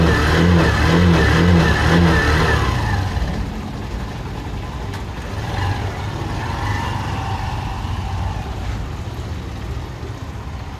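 Motorcycle engine revving in a few short pulses, about two a second, then a steady rush of engine and road noise while riding.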